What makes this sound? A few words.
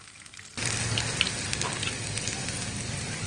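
frying oil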